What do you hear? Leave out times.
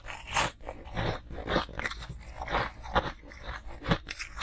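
Close-miked crunching of hard ice being bitten and chewed: a fast, unbroken run of crisp cracks and crunches.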